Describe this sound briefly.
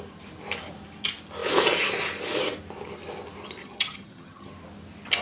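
Eating by hand.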